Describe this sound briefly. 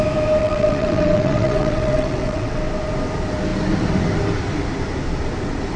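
PESA Dart electric multiple unit rolling out along the platform and away, its wheels rumbling and clattering in a slow, even beat over a steady high whine.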